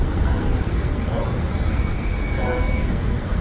南台路197號, Sanmin Dist., Kaohsiung City - Hostel in a small alley
Hostel in a small alley, Traffic sound, Finish cleaning, Pumping motor noise
Kaohsiung City, Taiwan, 8 May 2018